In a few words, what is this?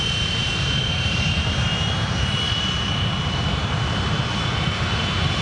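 jet engine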